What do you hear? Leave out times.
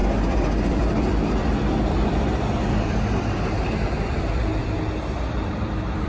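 Freight train passing close by: intermodal cars rolling past with steady wheel and rail noise.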